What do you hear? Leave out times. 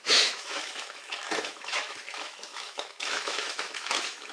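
Plastic mailer bag crinkling and rustling in irregular bursts as it is cut open with a knife and the wrapped contents are pulled out.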